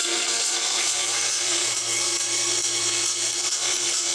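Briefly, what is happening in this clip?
Bucket milking machine running during goat milking: the vacuum pump's steady electric drone with fast, even ticking from the pulsation over it.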